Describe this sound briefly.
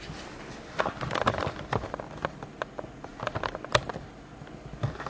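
Scattered small clicks, taps and rustles of hands handling a fan cable and connector inside a steel computer case, plugging a case fan into the motherboard.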